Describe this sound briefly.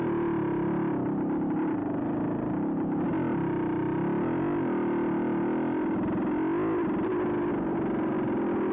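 Dirt bike engine running loud and steady under way, heard from a helmet camera on the rider, its pitch wavering slightly.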